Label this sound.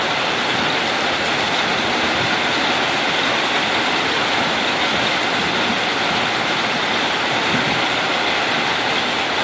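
rain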